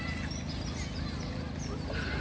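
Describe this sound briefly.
Small birds singing and chirping.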